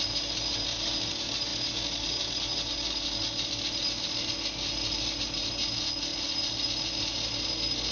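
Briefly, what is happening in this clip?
Small belt-driven metal lathe running steadily under its electric motor, a constant high whine over a lower hum.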